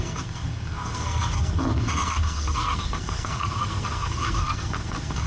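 Pen writing on paper: a run of short, faint scratching strokes as words are written out by hand, over a low steady hum.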